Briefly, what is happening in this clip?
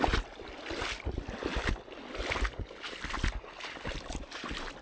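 Wading footsteps in rubber hip boots through shallow water over stones and soft sand.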